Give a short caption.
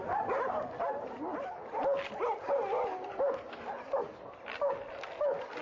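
Many shelter dogs barking and yipping at once, their calls overlapping in a continuous chorus without a break.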